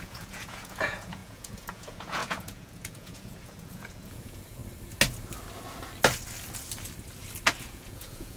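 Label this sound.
knocks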